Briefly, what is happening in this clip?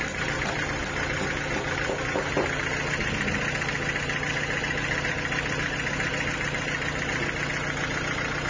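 Engine-driven band sawmill running steadily while a large log slab is fed through the blade.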